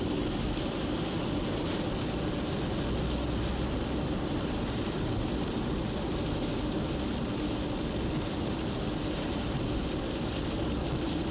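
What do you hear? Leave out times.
Steady road and engine noise of a moving car, heard from inside its cabin, with a constant low hum.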